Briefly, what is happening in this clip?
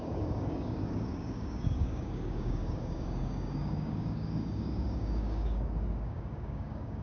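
Parrot Anafi quadcopter's motors and propellers whining in flight, several high steady tones wavering over a rushing noise.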